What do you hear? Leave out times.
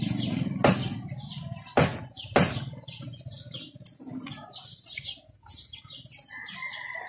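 Eggs cracked against a wooden plank.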